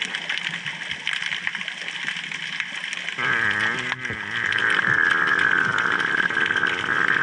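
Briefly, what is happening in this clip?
Underwater ambience picked up by a submerged camera: a steady crackling hiss of fine clicks.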